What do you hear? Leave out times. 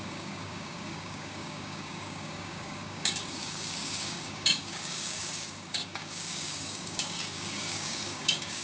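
Scrambled eggs with sausage and vegetables sizzling in a frying pan, a steady frying hiss.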